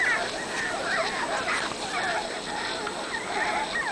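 High-pitched animal squeaks and chirps, many short calls rising and falling in quick, overlapping succession.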